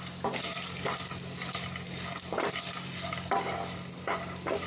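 Wooden spatula stirring chopped cashews, almonds and pistachios frying in ghee in a non-stick pan: irregular scrapes and knocks against the pan, one or two a second, over a faint sizzle.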